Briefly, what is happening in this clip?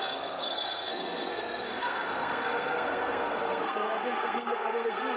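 Echoing noise of a futsal match in an indoor sports hall.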